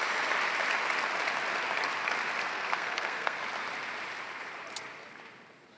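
Large audience applauding, the clapping steady at first and then dying away over the last two seconds.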